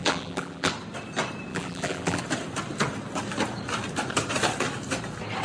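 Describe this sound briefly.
Horse grazing.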